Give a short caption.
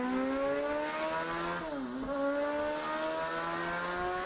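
Whine of a 1000 W electric fat-bike hub motor under throttle.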